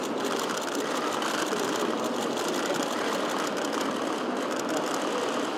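Press camera shutters clicking in rapid runs over a steady background hubbub.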